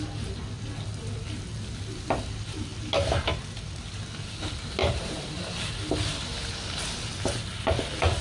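Diced raw chicken breast sizzling in butter in a non-stick pan while a wooden spatula stir-fries it, with a handful of sharp knocks and scrapes of the spatula against the pan. The sizzle grows stronger in the second half as the pan heats back up under the fresh chicken.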